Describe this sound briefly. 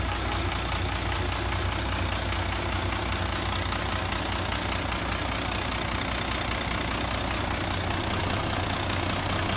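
Doosan Daewoo DE08 Tis inline-six turbo diesel on a test stand starting.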